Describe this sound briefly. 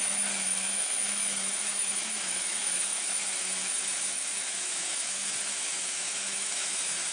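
Super stock pulling tractor (Case IH Magnum) at full throttle under load from the sled.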